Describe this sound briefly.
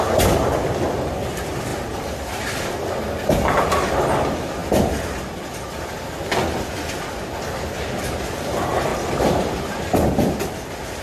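Bowling alley din: bowling balls rumbling down the lanes.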